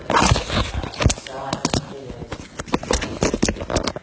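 Irregular sharp clicks and knocks, several a second, the loudest about half a second in and again just after a second, with faint speech beneath them.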